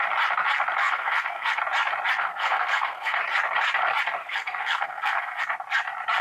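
Rapid, regular clicking with a scratchy scraping sound, about four clicks a second, broken by a brief gap near the end.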